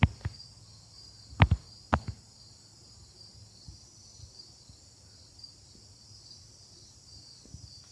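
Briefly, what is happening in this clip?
Crickets chirring in a steady high drone.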